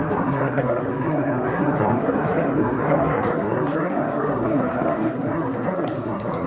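Boeing 767 airliner's twin jet engines passing overhead on approach, a steady loud jet noise with a low hum.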